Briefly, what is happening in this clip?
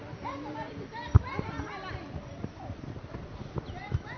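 Distant voices of players and onlookers calling across an open football field, with two sharp thuds of a football being kicked.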